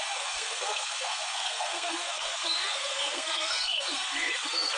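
Steady rush of a flooded river running fast over boulders, with a bird chirping several times in the second half.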